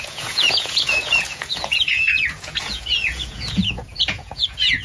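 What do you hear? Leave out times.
A brood of three-week-old chicks peeping: a steady stream of short, high, falling peeps from many birds.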